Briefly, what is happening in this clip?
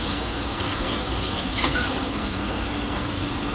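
Thick slabs of pork sizzling steadily on a tabletop Korean barbecue grill. A few sharp metal clicks stand out as tongs and scissors turn and cut the meat on the grill plate.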